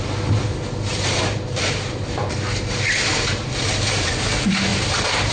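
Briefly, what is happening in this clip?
Hand-cleaning of a kitchen stove and tiles.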